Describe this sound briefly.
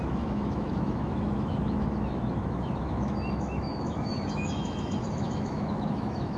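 Lakeshore frog chorus.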